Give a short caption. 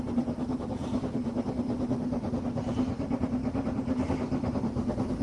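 Narrow-gauge steam locomotive Russell, a Hunslet 2-6-2 tank engine, running along the line, heard from on the locomotive itself.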